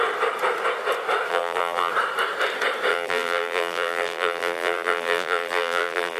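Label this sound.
model locomotive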